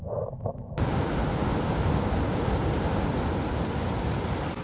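Steady rushing of a river through a canyon, cutting in abruptly about a second in after a duller, muffled rumble.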